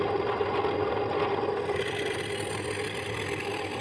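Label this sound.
power saw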